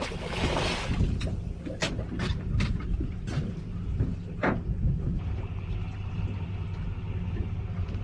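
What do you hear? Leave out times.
Outboard motor idling steadily, a low even hum.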